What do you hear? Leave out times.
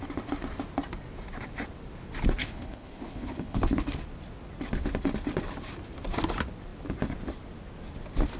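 Cardboard box being knocked and scratched.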